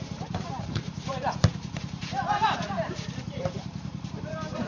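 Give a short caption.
Outdoor volleyball match.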